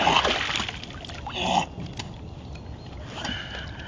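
Shallow seawater splashing and sloshing around a spearfisher's legs and long freediving fin as he pulls the fin on, two short splashes in the first two seconds, then quieter lapping.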